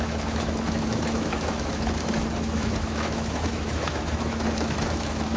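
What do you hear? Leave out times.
A fishing boat's engine running steadily with a constant low hum, under an even wash of splashing sea water. A few faint knocks come through now and then.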